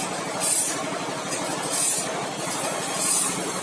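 Automatic band-saw blade sharpening machine running: a steady motor hum under a high grinding hiss that swells three times, about once every second and a quarter, as the grinding wheel sharpens the blade tooth by tooth.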